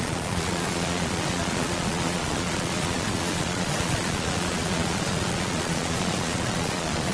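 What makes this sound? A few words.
waterfall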